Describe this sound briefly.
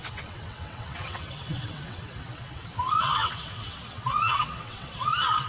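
Steady high-pitched insect chorus over the low sound of stream water.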